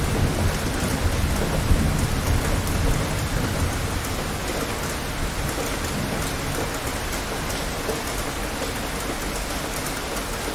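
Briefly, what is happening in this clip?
Steady rain falling.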